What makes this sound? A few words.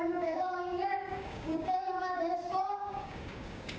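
child singing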